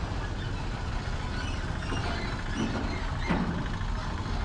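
KTM 390 Adventure's single-cylinder engine running at low speed in heavy road traffic beside trucks, with a steady rumble of engines and road noise. About three seconds in come a couple of short sliding squeal-like tones.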